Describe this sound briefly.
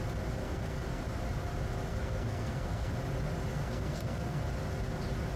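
Steady in-flight cockpit noise of a Bombardier Challenger 350 business jet on approach: a constant rush of airflow and engine noise with a deep rumble and a faint, even hum.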